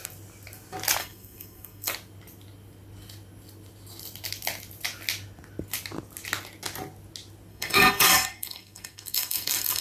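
Plastic wrapping crinkling and rustling as a small package is unwrapped by hand, in scattered short bursts with a quiet stretch in the middle. A louder burst of crinkling comes about seven and a half seconds in, and denser crinkling follows near the end.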